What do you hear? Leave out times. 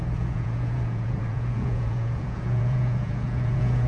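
2023 Toyota GR86's 2.4-litre flat-four engine and road noise heard from inside the cabin at freeway speed.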